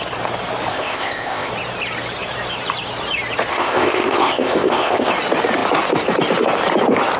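Horse hooves clip-clopping: faint at first, then a quick, louder run of hoofbeats from about three seconds in as a horse comes up at pace. Light bird chirps in the background.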